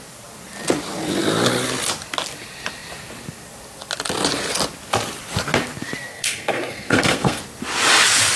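Cardboard shipping box being handled and its top flaps opened: scattered light knocks and taps, with short stretches of cardboard scraping and rubbing, the longest near the end.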